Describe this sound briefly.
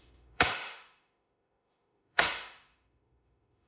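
Baking tray of freshly piped macaron batter banged down hard on a table, three sharp hits with a short ringing tail, the last one softer. The tray is rapped to pop air bubbles and make the piped rounds flatten out.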